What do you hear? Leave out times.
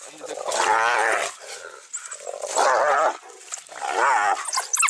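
A cornered hyena giving four loud, quivering, giggle-like calls, the whooping laugh of a hyena under attack.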